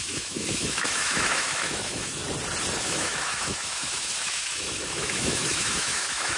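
Skis sliding and scraping over packed snow, the hiss swelling and fading in surges, with wind rushing over the microphone. A brief sharp click sounds a little over half a second in.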